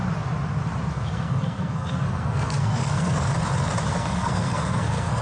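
Steady road-traffic noise with a low rumble, growing a little louder about two and a half seconds in.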